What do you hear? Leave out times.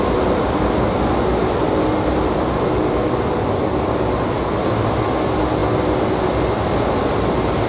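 Steady rushing noise of a water treatment plant, with a faint hum running through it.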